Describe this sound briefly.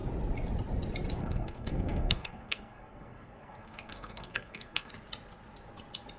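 Computer keyboard typing.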